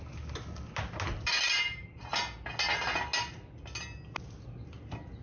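Metal clinks and knocks of a steel floor jack and jack stand being handled and set in place under a car. There is a louder scraping rattle about one and a half seconds in and a short ringing clink late on.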